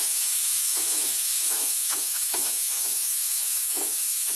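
Chopped onions sizzling as they sauté in hot butter and oil in an aluminium kadhai, stirred fast with a metal spatula that scrapes the pan about twice a second.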